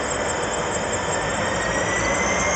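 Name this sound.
diesel locomotive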